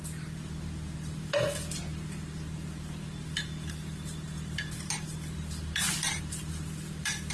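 Metal spoon stirring a thick flour-and-water slurry in a glass bowl, clinking against the glass now and then, the loudest clink about one and a half seconds in.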